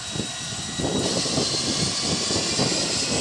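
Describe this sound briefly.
Pratt & Whitney PT6A turboprop of an Air Tractor AT-502XP starting on ground power.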